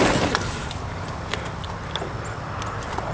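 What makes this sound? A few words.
power window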